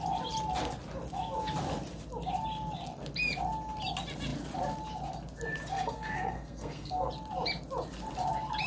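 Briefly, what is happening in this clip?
Small aviary finches fluttering and chirping as they feed from a hand of seed.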